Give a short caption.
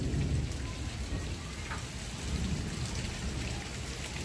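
Heavy rain pouring down and splashing on a concrete yard, with a steady low rumble running underneath.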